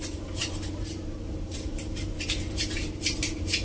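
Paper banknotes rustling as they are leafed through by hand: a string of short, crisp rustles, a few a second, over a steady low hum.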